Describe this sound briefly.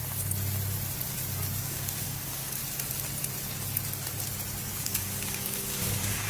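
Food sizzling quietly on a hot flat-top griddle, over a steady low hum, with a few sharp clicks.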